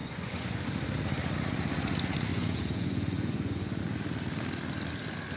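Vintage motorcycle engines running at low speed as the bikes ride past close by, a steady, rapid low beat.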